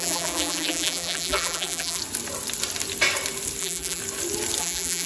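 Sliced red onion hitting hot cooking oil and garlic in a frying pan, setting off a sudden crackling sizzle that carries on steadily as the onion fries.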